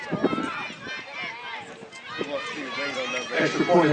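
Several people's voices talking and calling out on the sideline of a football game, growing louder near the end.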